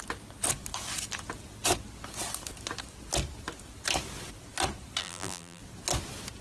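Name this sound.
slime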